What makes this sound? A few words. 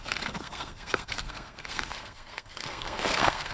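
packing paper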